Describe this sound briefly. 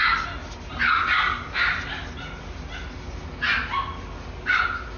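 Pomsky puppy yipping in play: about ten short, high yips in uneven clusters, with brief pauses between them.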